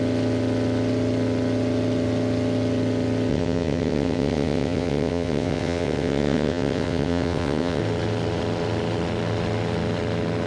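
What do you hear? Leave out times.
Piston engines and propellers of a twin-engine Aero Commander at takeoff power, a loud steady drone as the plane takes off.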